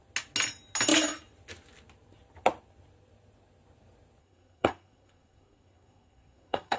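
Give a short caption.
Sporadic clinks and knocks of a spoon against a metal mixing bowl while flour is spooned into corn-fritter batter.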